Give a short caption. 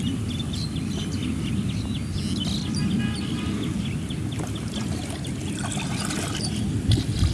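Pond water lapping and sloshing around a person moving through it chest-deep while feeling for crabs by hand.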